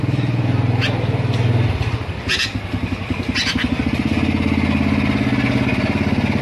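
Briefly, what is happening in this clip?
A few short, sharp chirps from a caged sooty-headed bulbul over the steady drone of an engine.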